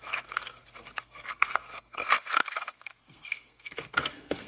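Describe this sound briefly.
Cardboard box and brown packing paper rustling and crinkling as hands rummage through the box, with scattered clicks and scrapes.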